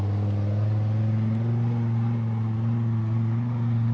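Engine of a custom tube-frame off-road buggy running hard under load as it drives up a muddy slope, a steady engine note whose pitch rises slowly.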